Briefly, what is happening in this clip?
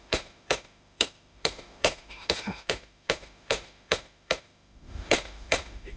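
Hammer driving nails through a canvas painting into a tree trunk.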